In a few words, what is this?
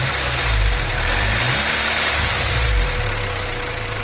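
car engine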